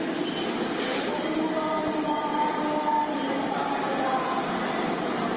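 Manila LRT Line 1 electric light-rail train pulling into an elevated station platform. It gives a steady rolling rumble with several whining tones from its motors and wheels on the rails.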